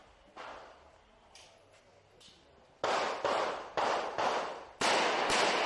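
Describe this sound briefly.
Revolver shots fired in strings, each with an echoing tail.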